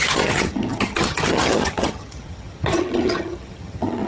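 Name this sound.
plastic bag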